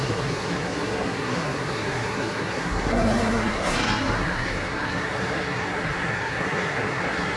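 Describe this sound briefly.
Steady rushing roar of air around a breaking-up Boeing 747 airframe in a dive.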